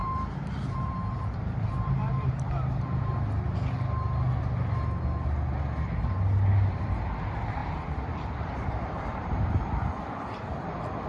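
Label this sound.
reversing alarm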